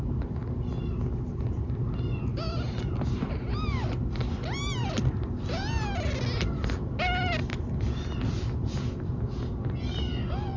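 Very young kitten mewing while being stroked: a string of short, high mews, each rising and then falling in pitch, over a low steady purr.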